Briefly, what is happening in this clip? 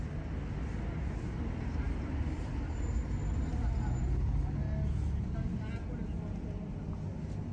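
Road traffic on a busy town street.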